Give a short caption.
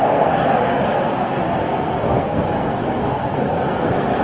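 Sea surf breaking and washing over black lava rocks.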